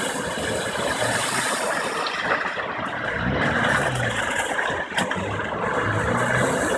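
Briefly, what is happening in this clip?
Subaru SUV engines running as the cars drive through shallow muddy floodwater, with water splashing and spraying from the wheels.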